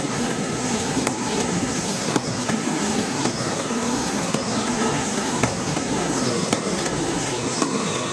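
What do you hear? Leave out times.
Elektron flatbed cutting table running as its head punches holes in a film sheet: a steady loud machine drone.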